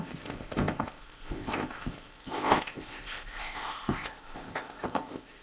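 Chef's knife sawing through a slab of raw beef chuck eye, with a few sharp knocks as the blade reaches the plastic cutting board.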